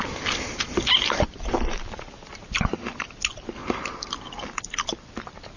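A person eating close to the microphone: irregular wet mouth clicks, chewing and short slurping sounds, fairly quiet.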